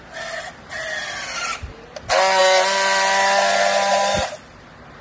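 Handheld battery-powered strapping tool working a plastic strap around a bale: two short motor whirs as it pulls the strap tight, the second sliding down in pitch, then a loud steady buzz for about two seconds as it friction-welds the strap seal. The buzz stops abruptly with a knock.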